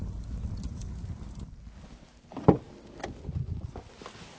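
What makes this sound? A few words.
campfire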